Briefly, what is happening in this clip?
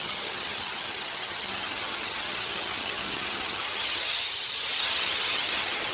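Water spray hitting a car hood.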